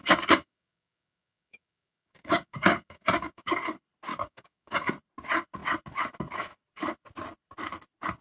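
A glue brush spreading DAP contact cement over foam in quick scrubbing strokes, about three a second. The strokes pause for nearly two seconds about half a second in.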